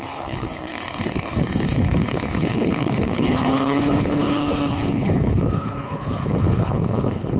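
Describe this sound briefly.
Engine and propeller of a radio-controlled Sbach aerobatic model plane in flight, its pitch rising and falling as the throttle and distance change, with a few quick revs.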